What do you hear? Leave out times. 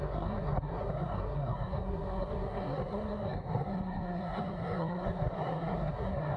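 Motorcycle engine running steadily at road speed.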